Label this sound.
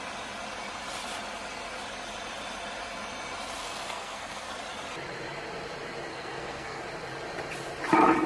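toilet flush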